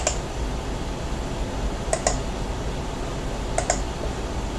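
Computer mouse button clicked three times, each click a quick press-and-release pair, over a faint steady low background hum.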